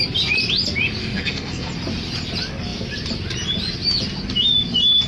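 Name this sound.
songbirds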